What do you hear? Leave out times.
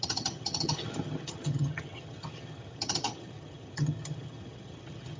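Computer keyboard keystrokes, faint, coming in short quick bursts with pauses between them.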